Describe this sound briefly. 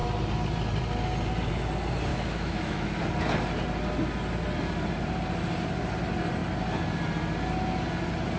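Hitachi crawler excavator's diesel engine running steadily as it works among felled rubber-tree logs. Several sharp knocks come through.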